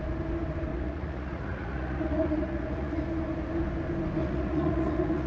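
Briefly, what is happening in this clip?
Steady low rumbling noise drone.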